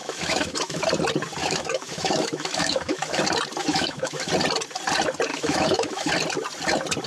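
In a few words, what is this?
sheep, butter churn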